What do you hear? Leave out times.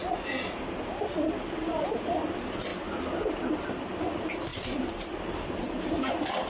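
Two feral pigeons fighting: low cooing throughout.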